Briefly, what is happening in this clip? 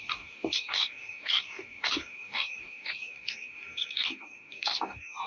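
Close-up eating sounds.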